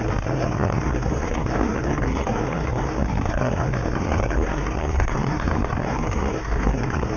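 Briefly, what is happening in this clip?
Wind buffeting the microphone of a camera clamped to the outside of a moving car: a steady, loud rush with road noise underneath.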